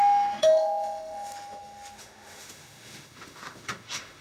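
Two-note doorbell chime, ding-dong: a higher note, then a lower one about half a second later, both ringing on and fading away over about three seconds.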